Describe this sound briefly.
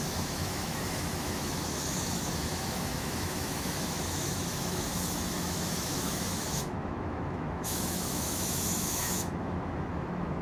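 Automotive paint spray gun hissing as it lays on basecoat, over the steady low hum of the spray booth's ventilation.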